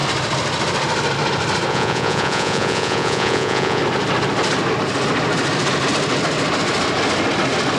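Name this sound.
steam locomotive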